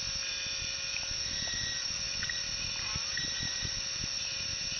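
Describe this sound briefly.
Homemade lathe running with a self-centering chuck spinning a steel bar while a carbide-insert tool cuts it: a steady high-pitched whine over a low hum.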